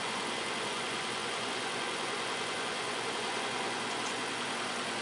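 2011 Dodge Avenger's 2.4-litre four-cylinder engine running steadily at idle with the cylinder 3 ignition coil unplugged, so it is misfiring on cylinder 3.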